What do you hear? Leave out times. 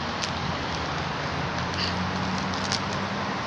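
A few faint crinkles and ticks of a plastic chip bag being handled by a macaque, over a steady low hum and hiss.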